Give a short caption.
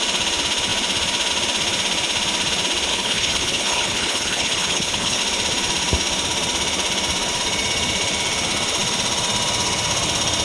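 Hitachi Package Bebicon 7.5 kW (10 hp) air compressor running steadily: an even mechanical noise with several constant high tones held throughout.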